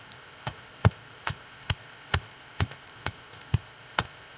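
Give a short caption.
Wood being chopped with a hand blade.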